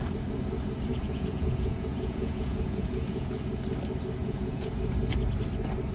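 Chevrolet Avalanche pickup idling, a steady low engine hum.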